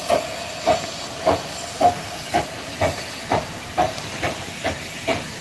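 15-inch-gauge steam locomotive pulling away: steady exhaust chuffs about two a second, quickening slightly as it gathers speed, over a constant hiss of steam.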